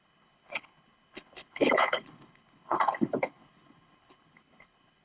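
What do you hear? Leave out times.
Mostly near silence, broken by a few short clicks and scuffs from hands handling fabric at a sewing machine.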